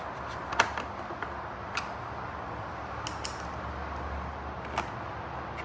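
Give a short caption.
Scattered small clicks and taps from a screwdriver and Phillips shouldered bolts being handled and fitted into the motorcycle's plastic tail section.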